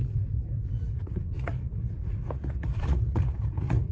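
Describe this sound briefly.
Scattered small clicks and taps of packaged items being handled on a store shelf.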